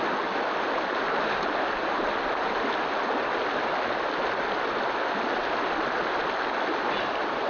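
Fast, shallow mountain stream rushing steadily over stones, its water said to come down cold from glacier or snow.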